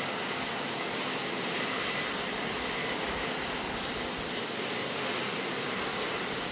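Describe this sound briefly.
Aircraft turbine engines running, a steady rushing noise with a thin high whine.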